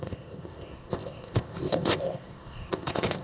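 Wire snips cutting and working wires off a small circuit board: a string of sharp metal clicks and snips, the loudest about a second in, with a quick cluster near the end.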